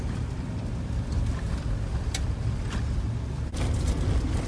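Steady low rumble of a four-wheel drive's engine and tyres heard from inside the cabin while driving on a dirt track, with a few light ticks. The sound breaks off for a moment about three-quarters of the way through, then carries on the same.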